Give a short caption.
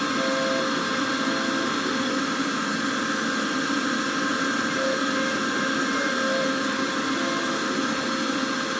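Avid Desktop Pro CNC router spindle running with a steady whine as its bit cuts into a wooden tray, over the even rush of the dust-collection vacuum drawing through the hose at the spindle.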